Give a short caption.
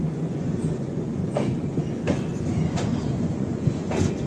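Train running at speed alongside a container freight train on the next track: a steady rumble of wheels on rail with several sharp clacks over the rail joints.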